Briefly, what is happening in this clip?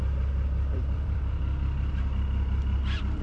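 Boat engine running steadily at idle, a constant low hum.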